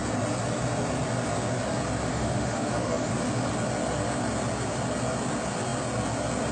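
Kerosene pressure stove (Primus-type 'babour') burner burning at full flame: a continuous, even rushing noise with a low steady hum underneath.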